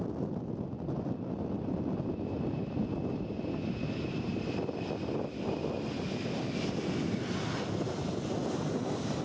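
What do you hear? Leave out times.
Boeing 747-400's four Pratt & Whitney PW4056 turbofans at takeoff power during the takeoff roll.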